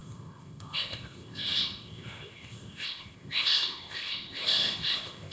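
Finches calling: a run of short, separate calls, about five in all, the loudest near the end.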